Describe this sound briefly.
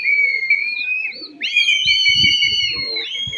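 People whistling at a flock of pigeons.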